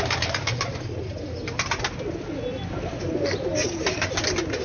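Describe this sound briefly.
A flock of white domestic pigeons cooing continuously in a loft, with many sharp clicks mixed in.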